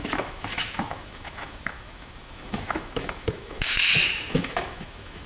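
A puppy's paws padding, tapping and scratching on foam floor mats and a cardboard box as it steps off and back onto the box, in many small uneven knocks. One louder, sharp click with a brief hiss comes about three and a half seconds in.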